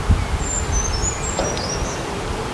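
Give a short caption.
Wetland ambience.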